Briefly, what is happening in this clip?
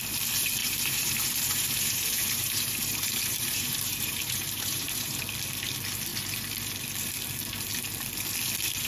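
Karaage-coated chicken drumettes frying in shallow oil in a frying pan: a steady sizzle with fine crackling.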